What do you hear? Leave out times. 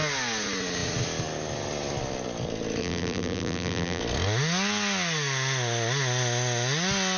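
Husqvarna two-stroke chainsaw bucking a felled tree trunk.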